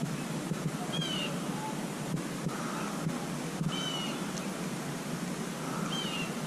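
A bird calling a short, slightly falling note, repeated every two to three seconds, with scattered soft low knocks in between.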